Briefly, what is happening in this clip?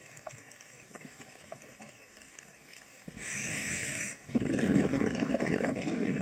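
Scuba diver breathing through a regulator underwater. Each breath is a short hiss as air is drawn in.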